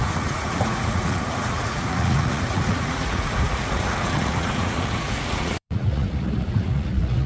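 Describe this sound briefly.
Pontoon boat underway: water rushing past and wind on the microphone. Between two abrupt cuts.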